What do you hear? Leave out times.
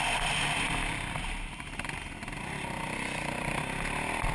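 Kawasaki KX450 dirt bike's single-cylinder four-stroke engine revving hard and shifting, the pitch climbing and falling again and again as the bike races around a motocross track, with wind rushing over the helmet camera.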